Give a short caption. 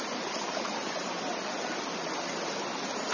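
Insects trilling.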